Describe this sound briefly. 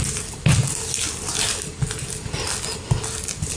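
Hands working softened butter into bread dough on a silicone mat: faint, irregular squishing and patting, with a few sharper taps.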